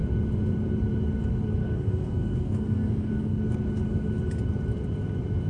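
Steady rumble and hum inside the cabin of a Boeing 737 MAX 8 taxiing after landing, its CFM LEAP-1B engines at idle.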